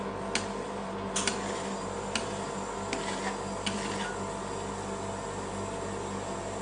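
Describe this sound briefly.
Metal spatulas scraping and tapping on the frozen steel plate of a rolled ice cream machine as a thin layer of avocado ice cream is spread and scored, with scattered sharp clicks.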